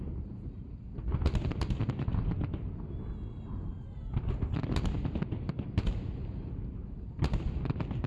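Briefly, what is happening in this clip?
A fireworks salute.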